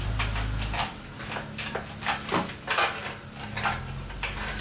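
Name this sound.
hand tools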